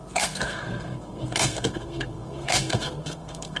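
A handheld hole punch snapping through card, three sharp clicks about a second apart, with a few lighter ticks between. A faint snore from a sleeping pet runs underneath.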